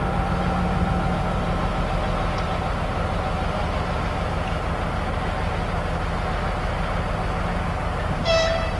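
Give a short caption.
ST44 (Soviet M62) diesel locomotive's two-stroke V12 engine running steadily as the locomotive moves along the tracks.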